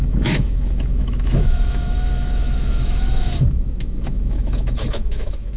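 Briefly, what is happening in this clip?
Tata Tiago's three-cylinder engine idling with the car standing still.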